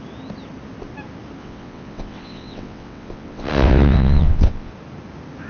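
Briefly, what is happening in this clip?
Birds chirp throughout.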